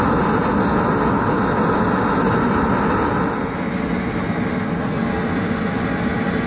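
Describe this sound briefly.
A steady rushing, engine-like mechanical noise that changes tone abruptly several times, with no single clear event.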